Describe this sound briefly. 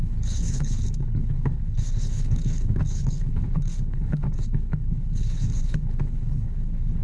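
Boat outboard motor running steadily, a low rumble.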